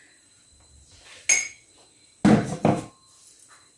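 Kitchenware being handled: a light clink about one and a half seconds in, then two sharp knocks close together about a second later, the second ringing briefly.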